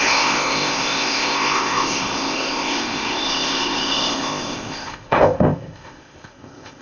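Bosch GTS10XC table saw running and cutting through a board pushed on a crosscut sled, a steady whine under the cutting noise. The sound cuts off suddenly about four and a half seconds in, followed by two short knocks.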